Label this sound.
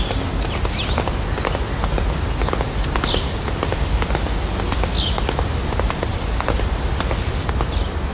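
footsteps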